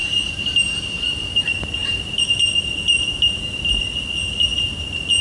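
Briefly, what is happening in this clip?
A steady, high-pitched insect drone with regular small pulses.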